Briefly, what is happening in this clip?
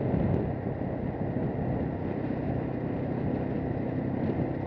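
AKT 250 Adventour motorcycle's single-cylinder 250 cc engine running steadily at cruising speed, mixed with wind noise on the microphone.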